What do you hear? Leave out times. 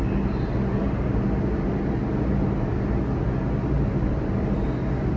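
An R142 subway train standing at the station platform.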